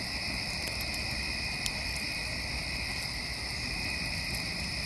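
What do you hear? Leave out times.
Steady high-pitched trilling chorus of tree frogs, with a wood fire crackling.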